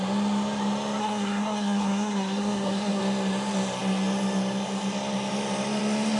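Diesel engine of a Dodge Ram pulling truck run hard at high revs under full load while it drags a weight-transfer sled. Its pitch drops slightly at the start and then holds steady.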